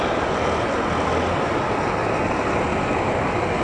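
Motorcycle engine running steadily during a wheelie, mixed with wind and road noise on a moving microphone.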